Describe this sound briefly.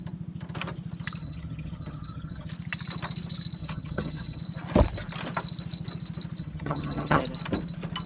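Fishing reel and tackle rattling and ticking as a hooked fish is reeled in and netted, with a few sharp knocks and a steady low hum underneath.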